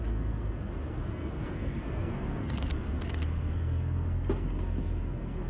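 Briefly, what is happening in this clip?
City street noise: a steady low rumble of road traffic.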